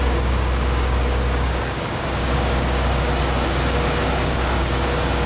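Small cruise ship's engine running steadily under way: a loud, even low rumble with a thin steady whine above it and a hiss of wind and water. The rumble dips briefly about two seconds in.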